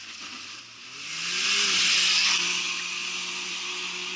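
Racing side-by-side (SSV) engine revving up, its note rising for about a second and then held steady, with a burst of rushing noise at its loudest around two seconds in.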